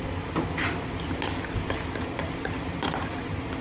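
Scattered light clicks and taps at irregular intervals, with a few sharper ones near the middle and about three seconds in.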